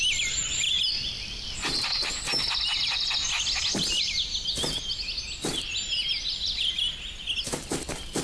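Birds chirping and twittering steadily, with a scattering of sharp clicks or knocks here and there.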